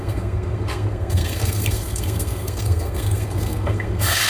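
Water in a kitchen sink as soaked lentils are rinsed to wash off their loosened skins: faint splashing and drips, then a tap running hard from about four seconds in, all over a low steady hum.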